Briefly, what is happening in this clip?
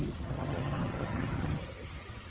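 Two rescue helicopters flying past overhead, their rotors and engines making a heavy low rumble.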